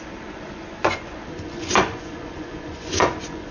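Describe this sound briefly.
Kitchen knife slicing vegetables on a wooden cutting board.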